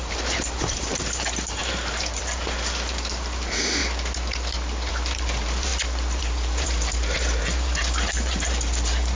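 Small dog out on a leaf-strewn lawn: scattered light ticks and rustles over a steady low hum, with one short breathy sound about three and a half seconds in.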